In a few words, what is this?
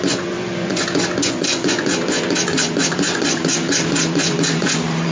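hobby knife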